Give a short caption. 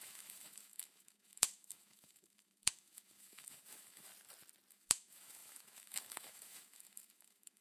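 Plastic bubble wrap being twisted and squeezed between the fingers.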